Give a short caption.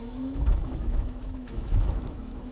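Timber truck's engine running with a whining tone whose pitch drifts up and down, typical of the loader crane's hydraulics working under changing load.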